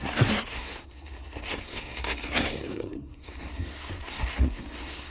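Tissue paper rustling and crinkling in irregular bursts as hands dig through a shoe box, with a few soft bumps from handling the box and shoe.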